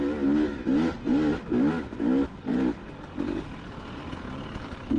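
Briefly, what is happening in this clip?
Dirt bike engine being ridden off-road, its pitch rising and falling again and again as the throttle is opened and rolled off.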